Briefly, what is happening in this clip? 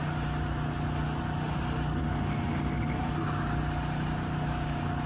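Heavy truck engines running steadily at low speed as the beam trucks inch along.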